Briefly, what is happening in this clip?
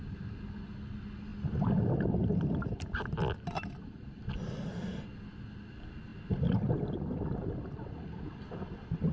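Scuba diver breathing through a regulator underwater.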